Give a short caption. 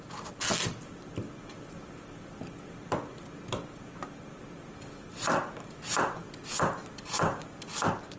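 Kitchen knife slicing a daikon radish on a wooden cutting board.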